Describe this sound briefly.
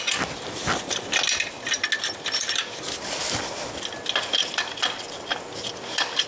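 Socket ratchet clicking in quick runs of strokes as the alternator bracket bolts are backed out, with light metallic clinks of loose bolts and tools between the runs.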